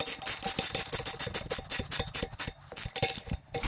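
A wrench on a fitting of the air compressor's regulator manifold while it is being tightened: a quick, regular run of light metallic clicks, several a second, with a couple of short pauses near the end.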